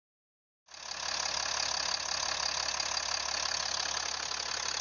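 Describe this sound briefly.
2014 Ram 5500's 6.7-litre Cummins turbo-diesel engine idling steadily, heard close up with the hood open.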